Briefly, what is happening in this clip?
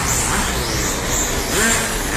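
Electric 1/12-scale RC racing cars lapping a track, their motors whining in short glides that rise and fall as they accelerate and brake, over a steady low hum.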